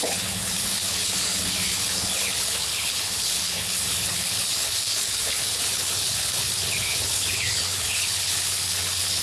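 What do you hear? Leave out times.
Steak sizzling in a hot cast-iron skillet over a wood fire.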